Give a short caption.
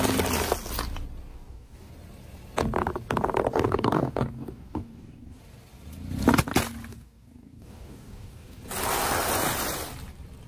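A car tyre rolling over and crushing objects such as nests of dry spaghetti and a plastic toy.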